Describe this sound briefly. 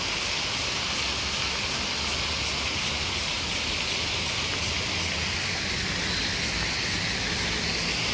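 Steady, even outdoor hiss with no clear single source, strongest in the upper-middle range.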